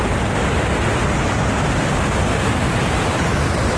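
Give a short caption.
Waterfall: fast river water rushing and churning over rock ledges at the head of the falls, a loud, steady rush with no let-up.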